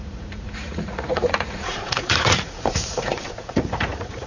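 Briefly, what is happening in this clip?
Typing on a laptop keyboard.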